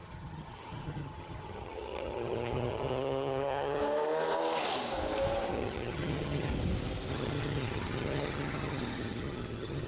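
A motor vehicle passes close by: its engine note climbs in pitch and grows louder to a peak about four and a half seconds in, then drops in pitch and fades, over a low steady rumble.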